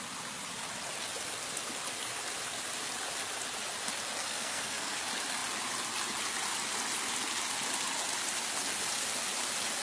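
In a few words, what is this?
river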